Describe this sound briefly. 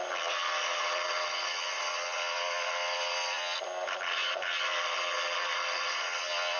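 Bowl gouge cutting the outside of a spinning olive ash bowl blank on a wood lathe: a steady rushing hiss of shavings peeling off, broken briefly a few times as the tool comes off the wood, over a steady hum.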